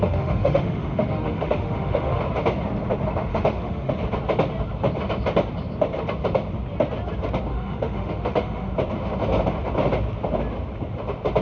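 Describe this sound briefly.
ICF passenger coach wheels running over the track at speed: a steady rumble broken by irregular clickety-clack knocks from the rail joints.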